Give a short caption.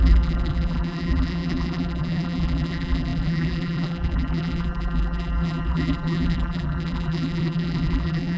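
Royal Enfield Interceptor 650's parallel-twin engine idling steadily in an underground parking garage.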